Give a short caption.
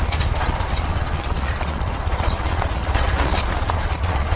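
A 1931 Ford Model A's four-cylinder flathead engine runs steadily as the open rat rod drives over a rough dirt track, with scattered short clicks and knocks.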